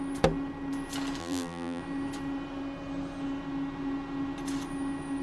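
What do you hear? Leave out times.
Stick-welding electrode being struck at a low setting of about 40 amps over a steady machine hum.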